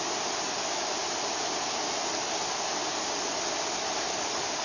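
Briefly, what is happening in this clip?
Multi-tiered waterfall pouring down over rock into a shallow, rocky stream: a steady, even rush of falling and splashing water that does not change.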